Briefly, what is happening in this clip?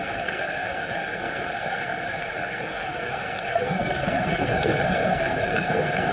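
Underwater sound on a scuba dive.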